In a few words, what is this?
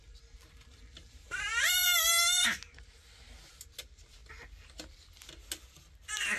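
animal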